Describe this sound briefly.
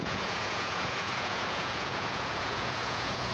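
Steady outdoor background hiss.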